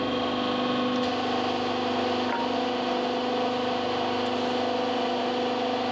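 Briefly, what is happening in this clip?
500-ton hydraulic press running with a steady hum from its pump as the ram bears down on a steel plate over an aluminium Suzuki V-Strom 1000 engine case.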